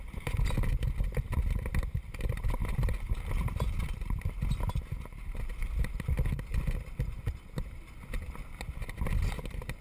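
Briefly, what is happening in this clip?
Downhill mountain bike rolling fast over a loose gravel track: a continuous low rumble of tyres on stones, with irregular knocks and rattles from the bike as it hits rocks.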